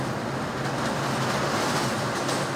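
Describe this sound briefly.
MBTA Red Line subway car heard from inside the passenger cabin while running: a steady rumble of wheels on rail over a low, even hum.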